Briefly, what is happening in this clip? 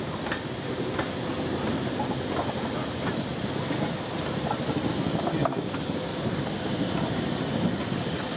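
A convoy of steam locomotives running light rolls past on the track, with wheels clicking irregularly over rail joints and a thin, high squeal of wheels on the rails.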